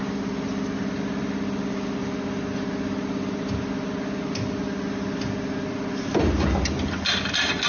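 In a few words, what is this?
injection moulding machine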